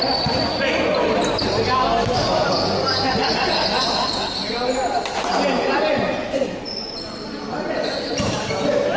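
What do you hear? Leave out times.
A basketball being bounced on a hard court as players run the floor, with players' voices calling out, all echoing in a large gym hall.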